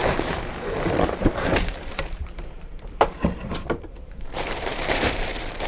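Thin plastic bag crinkling as hands handle the packaged item, with a few sharp crackles. The crinkling drops to a quieter spell about a third of the way in, then picks up again.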